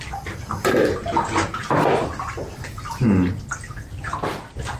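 Water sloshing and splashing in an inflatable tub, with the two loudest splashes about one and two seconds in.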